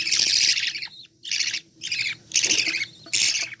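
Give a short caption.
Budgerigar chicks giving rapid, harsh begging calls as an adult budgie feeds them.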